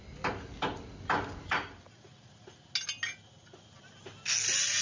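Steel trailer fabrication work: four sharp knocks in a steady rhythm, then a few light clicks. Near the end a power tool starts up with a rising whine that levels off over a loud steady hiss.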